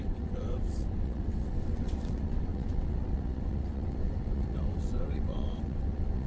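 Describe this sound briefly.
Semi-truck cab interior while cruising on the highway: a steady low engine drone and road rumble.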